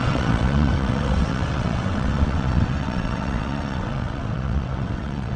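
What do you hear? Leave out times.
Fire engine's diesel pulling away loudly.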